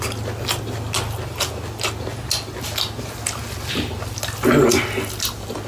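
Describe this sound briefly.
Close-up mouth sounds of a person chewing pork and rice.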